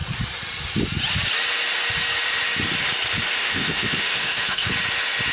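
Cordless drill spinning a bit wrapped in 150-grit sandpaper inside a plastic rigging fitting, sanding out its fiberglass collar to enlarge the half-inch bore so the pin fits. It runs lighter at first, then steady at full speed from about a second in.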